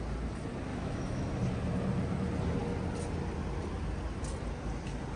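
City street traffic: a steady low rumble of passing vehicles, swelling briefly as one goes by about two seconds in.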